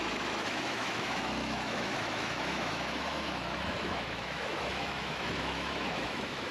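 A Hero Xtreme 160R's single-cylinder engine pulling the motorcycle through shallow river water, with the wheels splashing. The engine grows fainter as the bike moves off, and wind buffets the microphone throughout.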